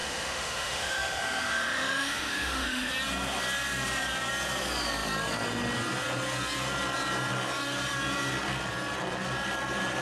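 Two radio-controlled aerobatic helicopters flying, their motors and rotors making a steady whine that rises and falls in pitch as they manoeuvre.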